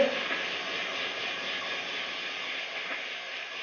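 A woman's long held sung note cuts off just after the start, leaving a steady rushing wash of noise that slowly fades; another held note starts near the end.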